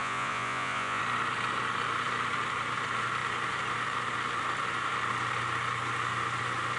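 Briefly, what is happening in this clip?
Food processor motor running steadily as it blends beet hummus.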